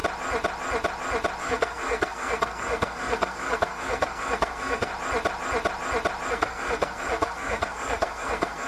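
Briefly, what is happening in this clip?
A Toyota 86's engine cranking on the starter without catching.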